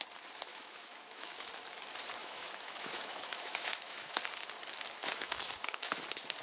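Footsteps pushing through woodland undergrowth: irregular crackling and snapping of twigs and leaves underfoot, with rustling of brushed vegetation, busiest in the second half.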